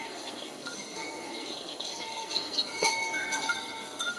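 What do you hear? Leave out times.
Bells on a grazing flock of sheep ringing: several overlapping steady tones at different pitches that come and go.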